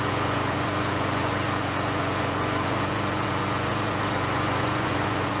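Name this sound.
lawn mower engine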